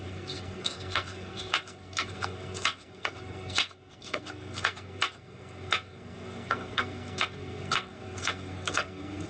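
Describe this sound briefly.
Chef's knife chopping on a wooden cutting board: a run of sharp, uneven knocks as vegetables and sausage are cut.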